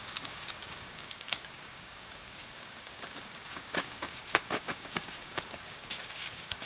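Soft clicks and taps of a plastic bread-stamping mold and its small cutters, pressed by fingertips into a slice of bread and then lifted off. The clicks come in a few scattered groups, busiest around the middle.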